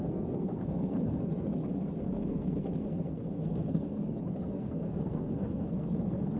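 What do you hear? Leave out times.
Gravity luge cart rolling fast down a paved track: a steady, loud rumble of its wheels on the asphalt.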